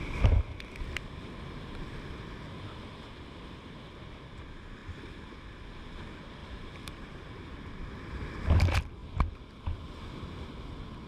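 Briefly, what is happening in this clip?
Whitewater rapids rushing around a kayak running them.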